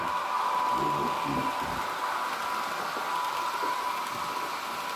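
H0-scale model train, a Rh 1044 electric locomotive hauling coaches, running along the track: a steady, even whine over a constant rushing hiss.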